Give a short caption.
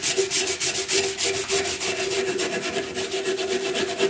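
A powered sanding tool runs with a steady hum while its abrasive rasps against the work.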